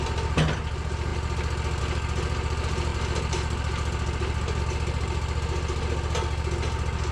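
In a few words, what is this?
sawmill engine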